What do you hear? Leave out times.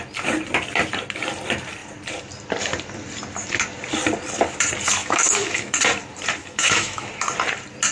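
Stainless-steel bowl and metal utensils clinking and clattering irregularly as raw mutton pieces are mixed and moved around in it.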